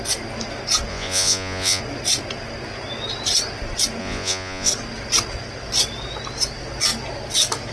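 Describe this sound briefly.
Large kitchen knife cutting and paring the tough outer parts off a fresh bamboo shoot.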